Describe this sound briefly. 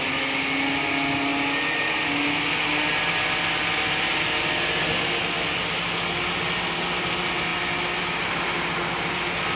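Heavy construction machinery engines running steadily: a continuous mechanical drone with a low hum that shifts in pitch a few times.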